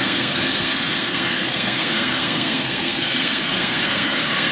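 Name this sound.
steam locomotive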